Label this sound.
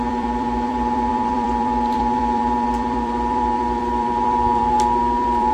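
alert tone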